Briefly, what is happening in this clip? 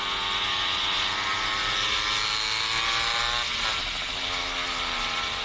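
Two-stroke motorcycle engine running hard, its pitch climbing slowly.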